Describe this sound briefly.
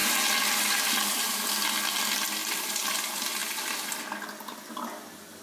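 Pressure-assisted toilet flushing.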